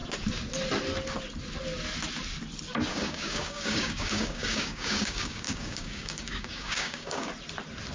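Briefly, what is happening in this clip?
Dough being rolled out thin with a wooden rolling pin on a board.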